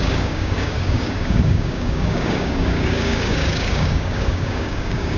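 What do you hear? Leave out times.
Wind buffeting the microphone.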